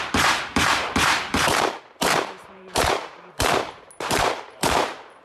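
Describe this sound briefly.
Semi-automatic pistol shots in rapid strings, about thirty in all.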